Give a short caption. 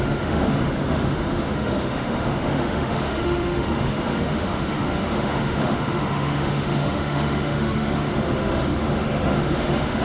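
Keikyu New 1000 series electric train with Siemens GTO inverters, heard from inside the carriage while running at speed: steady wheel-on-rail rumble with a level hum.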